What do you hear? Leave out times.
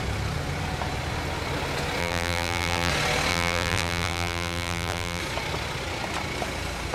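Land Rover Defender's diesel engine running at low revs as it drives slowly past over a rocky gravel lane.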